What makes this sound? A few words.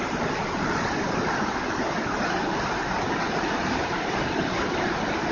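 creek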